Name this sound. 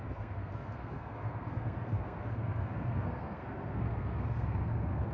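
road traffic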